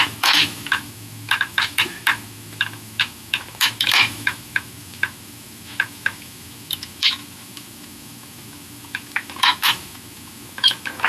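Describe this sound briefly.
Irregular light clicks and taps of a metal butter knife working in the seam of an upright vacuum cleaner's plastic base housing, prying to separate the top and bottom halves.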